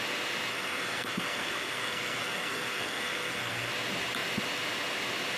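Computer mouse clicking three times over faint hiss, each click a quick press-and-release pair of ticks, the pairs a second or more apart.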